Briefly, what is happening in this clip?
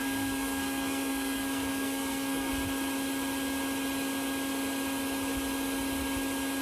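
A honeybee swarm buzzing in one steady, unbroken drone, with many bees in the air around the opened colony.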